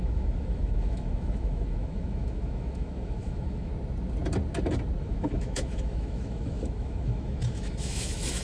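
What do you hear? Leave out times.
Car engine and road rumble heard from inside the cabin while driving slowly into a parking spot.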